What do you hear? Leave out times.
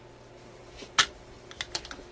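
A string of sharp, irregular clicks and taps as hands work the Newcomb TR-1656-M turntable, pressing the spring-loaded 45 rpm centre ring down around the spindle.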